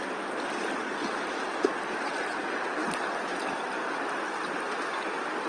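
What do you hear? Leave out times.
Steady rushing of flowing water.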